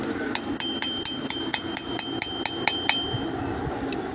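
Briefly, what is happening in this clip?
Small hammer tapping a steel punch against a brass idol to chase in fine detail.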